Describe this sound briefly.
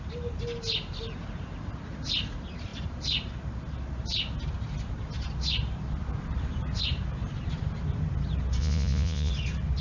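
Small birds chirping again and again in short, sharp, high calls.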